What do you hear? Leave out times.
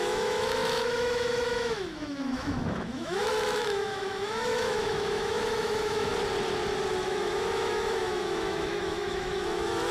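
Whine of a Blackout Mini H quadcopter's four T-motor 1806 2300 kV brushless motors and 5x4 propellers in flight, recorded up close by the onboard camera.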